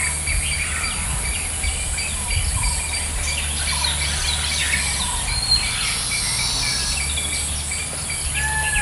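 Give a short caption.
Several birds chirping and calling, with many short chirps and a few gliding whistles, over a steady low hum.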